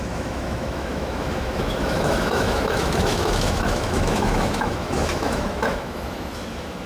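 Articulated street tram passing close by: a steady rumble of running, with a run of sharp clicks and knocks in the middle as its wheels cross rail joints, loudest as it goes past and fading towards the end.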